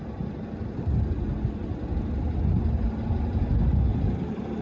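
A vehicle engine idling: a low, steady rumble with a faint hum, growing a little louder about a second in.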